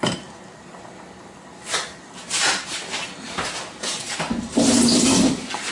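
Kitchen handling sounds of utensils or containers: a sharp knock about half a second in, a few clinks, then a louder rattling scrape lasting under a second just past the middle, and another knock near the end.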